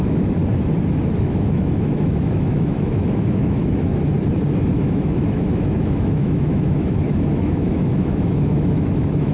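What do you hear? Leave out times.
Cabin noise of a Boeing 767-400ER on final approach: a steady low rumble of engines and airflow.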